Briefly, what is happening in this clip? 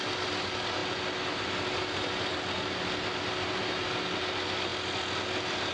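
Steady construction-site machinery noise: an engine running at a constant pace under a broad, even rumble and hiss, with a constant hum through it and no knocks or changes.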